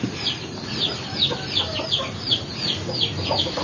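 Bird chirping: a steady run of faint, high, falling chirps, about three a second.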